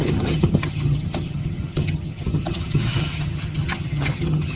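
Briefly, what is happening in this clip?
Newborn kittens jostling and suckling at their mother: irregular soft clicks and rustles over a low steady rumble.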